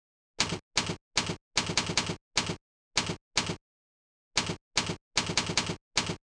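Keyboard typing: single sharp key clicks, one per letter, in irregular runs of two to four a second, with a pause of about a second a little past halfway.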